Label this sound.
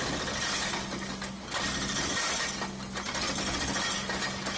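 hydraulic breaker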